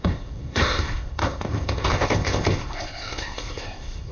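A door being unlocked and opened by hand: a few sharp clicks and one loud thunk as the lock and latch turn, with the loudest about a second in. A dog whines briefly near the end.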